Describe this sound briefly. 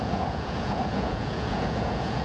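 Train crossing a steel truss railway bridge overhead, heard from below.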